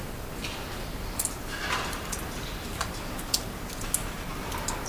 Buzludzha, Bulgaria, inside hall - Buzludzha, Bulgaria, large hall 1
Buzlduzha, "House of the Communist Party", is now a ruin with a lot of sounds. The roof is incomplete, water is dropping, but the acoustic of the hall is still audible by the distant echos